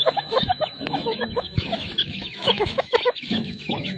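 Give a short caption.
Grey francolin pair and their chicks calling.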